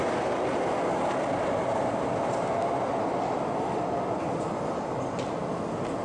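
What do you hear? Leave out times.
Hong Kong MTR Island Line M-Train, an underground electric train, running through the station at speed without stopping, heard behind the platform screen doors.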